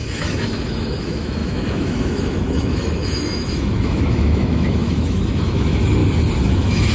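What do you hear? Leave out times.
Freight train rolling past on the rails, a steady heavy rumble of steel wheels on track with some high wheel squeal.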